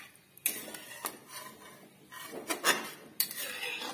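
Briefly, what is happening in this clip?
Metal spatula stirring and scraping curry gravy in a metal kadai, mixing in freshly added coconut milk: irregular wet scrapes with occasional sharp knocks of the spatula against the pan.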